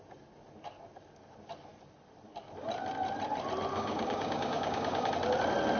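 Domestic electric sewing machine starting up about three seconds in and running steadily, stitching along a folded fabric tape; its motor whine climbs a little in pitch as it gathers speed. A few light handling clicks come before it.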